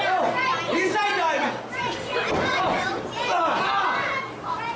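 Ringside crowd with many children shouting and calling out over one another in a hall, voices overlapping throughout.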